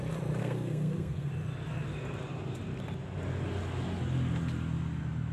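A motor engine running with a steady low hum.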